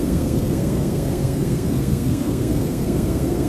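Steady low background rumble of outdoor noise on an open live microphone, after a brief cut to silence right at the start.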